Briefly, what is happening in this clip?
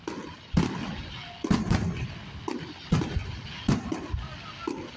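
Aerial fireworks bursting overhead.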